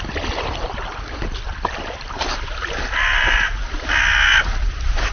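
A crow cawing twice in quick succession, about three and a half seconds in, over low wind rumble on the microphone.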